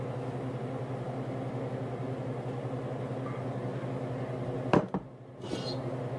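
Steady low electric hum of a kitchen appliance motor with a light hiss. About five seconds in there is a sharp knock, and the hum drops away for a moment before it comes back.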